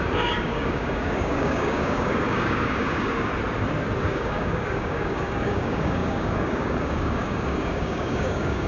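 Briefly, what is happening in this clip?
Steady city traffic noise: many cars running and passing in slow, congested street traffic.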